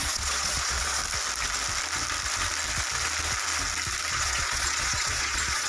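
Chopped onions and a spoonful of paste frying in hot oil in a pan: a steady sizzle with fine crackling.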